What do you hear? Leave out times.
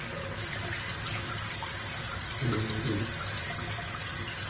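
Tap running steadily into a bathroom sink.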